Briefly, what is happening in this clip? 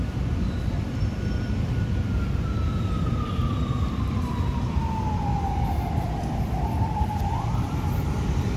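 A distant siren wailing.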